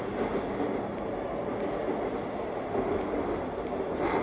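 Seoul Subway Line 2 electric train running on its track, a steady rumble of wheels on rail and running gear heard from inside the car. A short sharper noise rises briefly near the end.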